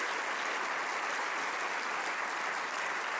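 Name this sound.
applause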